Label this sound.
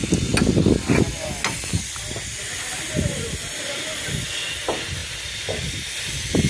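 wind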